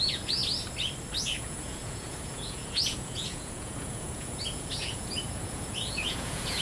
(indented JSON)
{
  "title": "紅頭森林生態區, Ponso no Tao - Birds singing",
  "date": "2014-10-29 16:19:00",
  "description": "Birds singing\nZoom H2n MS +XY",
  "latitude": "22.01",
  "longitude": "121.57",
  "altitude": "57",
  "timezone": "Asia/Taipei"
}